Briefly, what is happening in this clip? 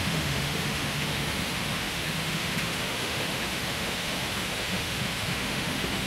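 Steady rain falling, an even hiss with no letup.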